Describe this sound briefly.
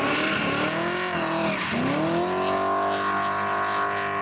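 Drift cars, BMW 3 Series among them, sliding sideways with tyres squealing while their engines rev up and down again and again. The sound breaks off and changes abruptly a few times.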